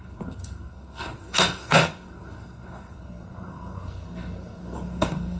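A 20 V battery pack being pushed onto an Ingco CVLI2001 cordless vacuum's battery mount, giving two sharp plastic clicks about a third of a second apart as it latches, then a fainter click near the end.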